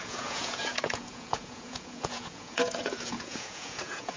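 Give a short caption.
Breakfast being handled and cooked over a camp stove.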